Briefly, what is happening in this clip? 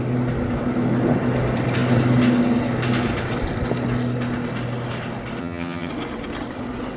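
Riding a Habegger T-bar ski lift uphill.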